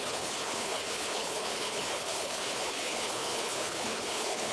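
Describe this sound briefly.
Steady rain falling on tiled roofs and foliage, an even, unbroken hiss.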